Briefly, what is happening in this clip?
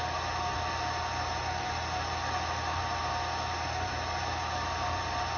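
Atomstack A10 Pro laser engraver running mid-engrave: a steady fan whir with a few steady high whining tones.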